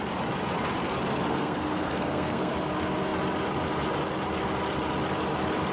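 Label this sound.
car engine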